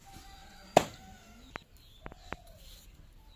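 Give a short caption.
Sharp knocks and clicks while a tomato is sliced against a boti's fixed curved blade.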